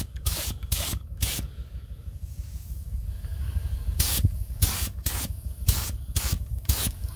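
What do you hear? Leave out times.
Gravity-feed air spray gun firing many short hissing bursts as metal primer and paint are sprayed onto the cast-iron grinder body, over a low steady rumble.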